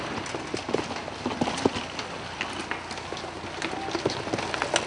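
Mountain bikes riding past on a dirt forest trail, with an irregular scatter of clicks, knocks and crackles from tyres and bikes over the leaf-littered ground.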